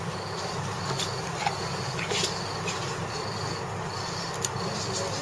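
Cricket chirping: short high chirps repeating a little faster than once a second, over a low steady hum, with a few faint clicks.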